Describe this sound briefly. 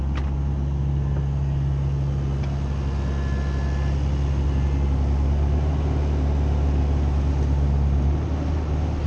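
Caterpillar 304CR mini excavator's diesel engine running steadily while the machine works its arm and grapple.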